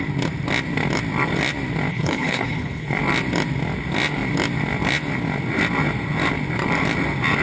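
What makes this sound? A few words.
motorcycle engine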